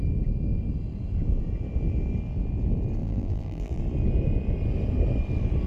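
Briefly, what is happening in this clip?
Wind buffeting the microphone heavily, over the thin, steady high whine of an electric Gaui X5 RC helicopter flying at a distance, its pitch wavering slightly as it manoeuvres.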